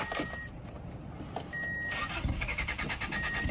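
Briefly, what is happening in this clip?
Honda Civic wagovan's four-cylinder engine being started.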